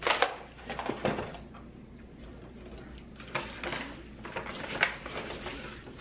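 Cardboard pizza box and takeout packaging being handled on a counter: rustling with a few sharp knocks at irregular intervals.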